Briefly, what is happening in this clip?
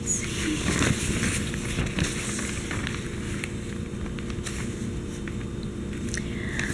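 USA Today newspaper pages rustling and crinkling as a large sheet is lifted, turned and let back down, with scattered sharp crackles of newsprint.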